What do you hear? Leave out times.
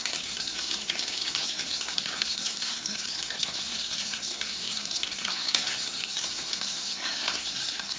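Hot oil sizzling steadily as tempura-battered chicken pieces deep-fry in a stainless steel saucepan.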